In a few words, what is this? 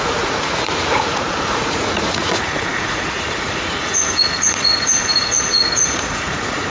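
bird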